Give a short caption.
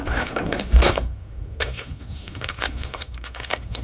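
Foil Yu-Gi-Oh booster pack wrapper crinkling as it is handled.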